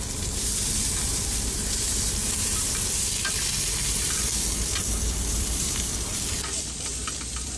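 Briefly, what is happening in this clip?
Pork belly sizzling as it fries on a hot grill plate, with short clicks and scrapes of a cooking utensil turning it.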